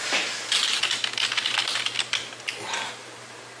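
Rapid typing on a computer keyboard: a quick flurry of key clicks lasting about two seconds, starting a little way in.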